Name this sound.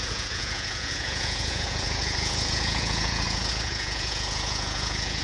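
car engine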